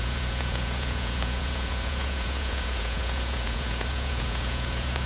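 Steady hiss and low mains hum of an old film soundtrack, with a thin steady whistle and a few faint ticks of crackle.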